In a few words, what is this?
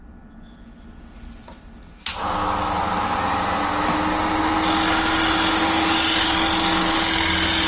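disc sander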